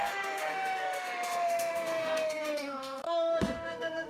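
A long drawn-out voiced 'ohhh', held for about three seconds while slowly falling in pitch, with hand claps over it. After a break, a single sharp firework bang near the end.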